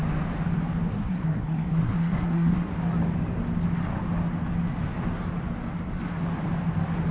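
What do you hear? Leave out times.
Indistinct voices of people and children on a beach over a steady low mechanical hum, like a distant engine.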